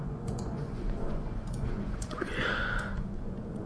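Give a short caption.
Scattered, irregular computer mouse and keyboard clicks.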